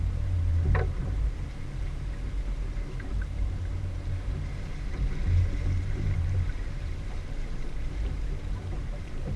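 Outboard motor running steadily as the boat moves through the water, a low hum with water wash, getting louder near the end. A brief knock about half a second in.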